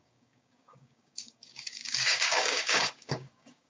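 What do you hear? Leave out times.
A hockey card pack wrapper is torn open.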